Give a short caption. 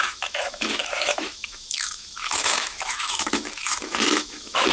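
Close-miked crunching and chewing of chocolate snacks, among them a crunchy biscuit stick: many irregular sharp crunches.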